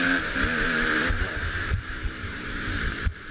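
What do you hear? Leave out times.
Kawasaki motocross bike engine, heard from a helmet-mounted camera, revving hard and dropping back again and again as the rider accelerates, shifts and brakes, its pitch rising and falling.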